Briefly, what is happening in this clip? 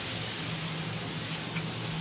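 Class 52 steam locomotive 52 8177 hissing steam steadily, the hiss swelling now and then, over a steady low hum.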